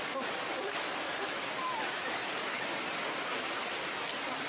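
Steady rushing outdoor background noise with a few short, faint squeaks and chirps scattered through it, some sliding in pitch, and a couple of sharp clicks.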